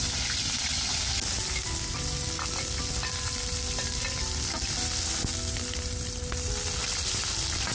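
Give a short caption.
Chopped onions frying in oil in a wide metal pan, sizzling steadily, with a metal spatula stirring and scraping against the pan.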